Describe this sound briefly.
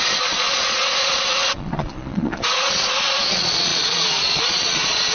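Angle grinder with a thin cutting disc slicing through a steel block. It is a dense, high-pitched grinding noise over a motor whine that dips in pitch as the disc bites.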